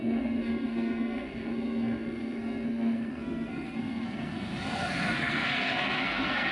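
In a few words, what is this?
motor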